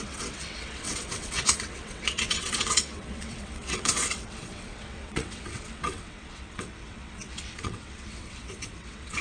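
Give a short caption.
Kitchen knife scraping and tapping on a cutting board while filleting small kisu (Japanese whiting): irregular clicks and short scrapes.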